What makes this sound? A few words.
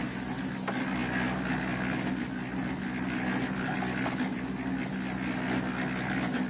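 concrete mixer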